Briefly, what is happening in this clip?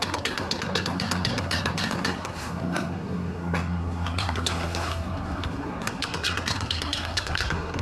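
Aerosol spray paint can being shaken, its mixing ball rattling rapidly in several bursts before spraying.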